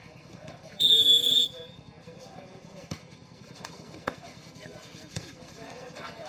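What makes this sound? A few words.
volleyball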